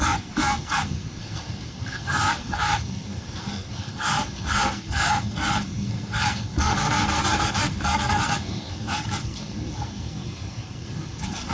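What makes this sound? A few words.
pencil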